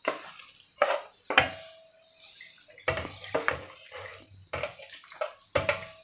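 Steel pot knocking and clinking against the rim of a stainless-steel mixer grinder jar as boiled spinach and its cooking water are tipped in, a string of sharp metallic clanks, one ringing briefly about one and a half seconds in, with some wet splashing.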